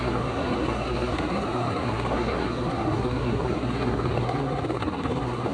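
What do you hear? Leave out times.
Helicopter in flight, heard from on board: a steady, unchanging drone of rotor and engine with a constant low hum.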